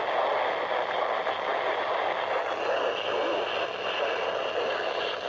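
Steady static hiss from a Midland WR120B weather radio's speaker, tuned to the 162.550 MHz NOAA Weather Radio channel.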